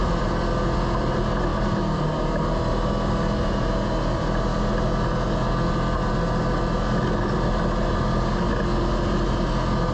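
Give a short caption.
Kawasaki Teryx KRX 1000 side-by-side's parallel-twin engine running under throttle on the trail.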